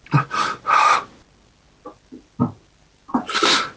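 A man's heavy, distressed breathing and sighs: two long breaths in the first second and a half, a few faint small sounds in the middle, and another heavy breath near the end. This is acted anguish.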